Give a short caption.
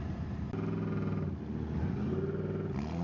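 Diesel pickup truck engines working hard in a mud hole while the tyres churn through mud.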